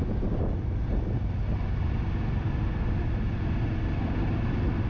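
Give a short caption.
Motorbike cruising steadily at about 40 km/h, heard from the rider's position: a constant engine and road noise dominated by a heavy low rumble.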